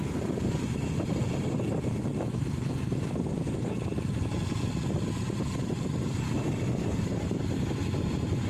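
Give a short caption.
Steady rumbling rush of a motorcycle ride: wind buffeting the microphone over the running motorcycle engine.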